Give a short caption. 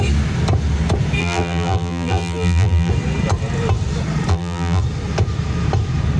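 Heavy steel cleaver chopping raw chicken on a wooden log chopping block: repeated sharp chops at an uneven pace. A steady traffic rumble runs underneath.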